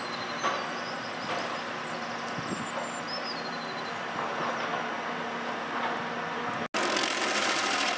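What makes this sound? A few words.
stump grinder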